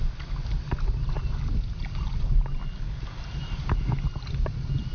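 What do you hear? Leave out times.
Sea kayak being paddled: paddle blades dipping and water splashing and dripping in short, irregular clicks and splashes, over a steady low wind rumble on the action-camera microphone.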